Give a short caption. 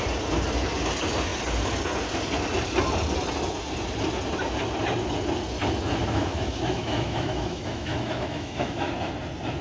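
Narrow-gauge steam tank locomotive No. 58 getting under way, its steam hissing loudly and pulsing with the strokes.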